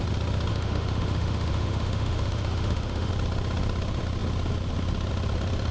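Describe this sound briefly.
Harley-Davidson Heritage Softail's V-twin engine running steadily at highway cruising speed, with wind rushing over the microphone.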